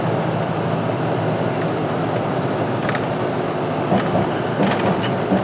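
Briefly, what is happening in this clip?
Road noise inside a moving car on a paved highway: a steady drone of engine and tyres.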